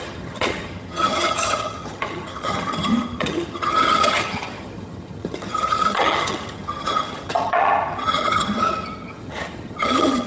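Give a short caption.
MerCruiser 302 V8 being turned over by hand with a breaker bar.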